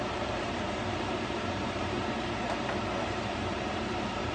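Steady whirring noise of a fan running over the stove, with a faint click or two of metal tongs against a skillet as pasta is tossed in sauce.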